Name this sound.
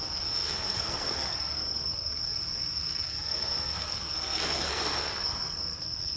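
waves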